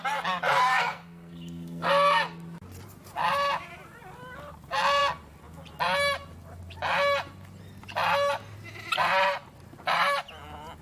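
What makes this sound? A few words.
goose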